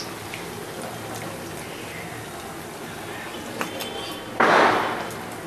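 Raw-banana bajji deep-frying in hot oil in a kadai, sizzling steadily, with a few light clicks of a metal slotted spoon against the pan and a louder rush of noise lasting about half a second, about four and a half seconds in.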